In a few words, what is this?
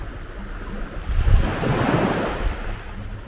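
ocean waves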